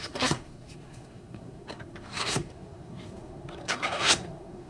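Polymer pistol magazines sliding down into the tight cut-foam slots of a hardshell pistol case: three short scraping rubs, each about half a second long.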